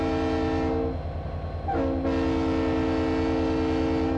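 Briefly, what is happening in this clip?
Train horns sounding in a series of long blasts, each a held chord of several notes, spliced together from separate recordings.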